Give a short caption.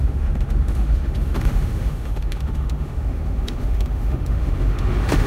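Jeep Wrangler JKU Rubicon driving slowly along a rocky dirt trail, heard from inside the cab: a steady low engine and drivetrain drone with scattered knocks and rattles as the tires go over rocks and ruts.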